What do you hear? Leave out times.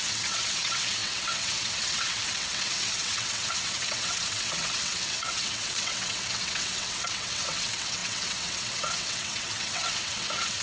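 Smoked fish (tinapa) pieces frying in hot oil in a nonstick pan.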